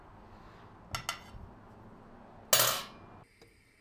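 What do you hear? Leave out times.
A metal fork clinking and scraping on a ceramic plate.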